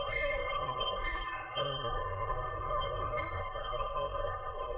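Wind chimes ringing softly in the breeze: irregular strikes every second or so, each note ringing on and overlapping the others in a shimmering wash.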